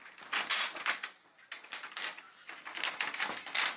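Thin plastic reflector sheet from an LED TV backlight crackling and rustling as it is peeled up and lifted off the metal backlight tray, in a run of uneven crinkles.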